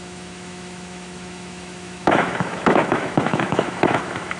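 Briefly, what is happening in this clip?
Rifle fire from several M16 rifles on a firing range.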